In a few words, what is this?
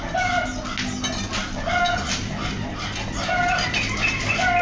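chicken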